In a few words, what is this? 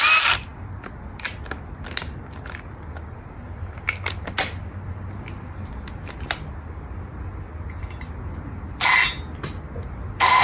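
cordless drill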